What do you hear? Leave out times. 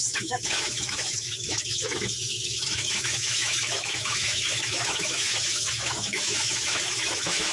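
Kitchen tap running into a basin of water in a stainless-steel sink while raw pork is rinsed and squeezed by hand, the water sloshing and splashing.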